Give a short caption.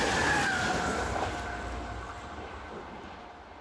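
RENFE Class 490 Alaris tilting electric train passing at speed.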